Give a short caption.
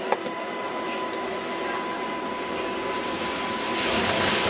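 New York City subway car on the elevated 4 line pulling out of a station. It starts with a steady hum.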